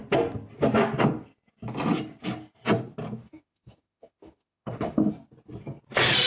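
A plywood strip being fitted into the back of a wooden saw cabinet: a run of short wooden knocks and rubs, then a louder rub lasting under a second, about six seconds in.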